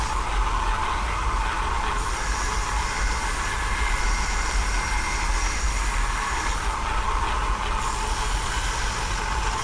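Small bench belt sander running, its abrasive belt grinding the edge of a brass plate held against it: a steady hiss.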